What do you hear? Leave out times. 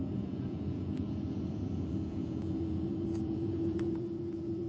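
Boeing 737 jet engines, heard from inside the cabin, running up to takeoff power while the brakes hold the aircraft still.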